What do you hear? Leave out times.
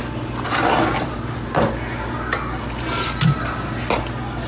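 Light clicks and knocks of a plastic cutting board and utensil handled at a stovetop skillet as raw chicken strips are slid off the board into melted butter in the pan, over a low steady hum.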